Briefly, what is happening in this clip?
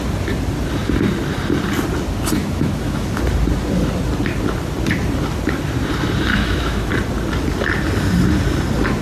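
A person biting and chewing a bread roll filled with red and green peppers, close to the microphone: a steady run of small, short mouth clicks and soft crunches.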